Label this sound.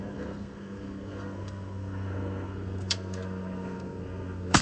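nail gun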